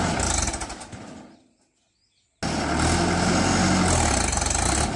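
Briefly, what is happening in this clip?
Swaraj tractor's diesel engine running hard and revving up and down as the tractor, on cage wheels, struggles to climb out of deep mud.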